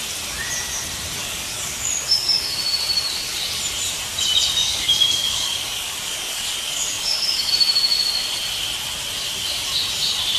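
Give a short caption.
Rainforest ambience.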